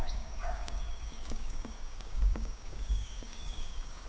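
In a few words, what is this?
bird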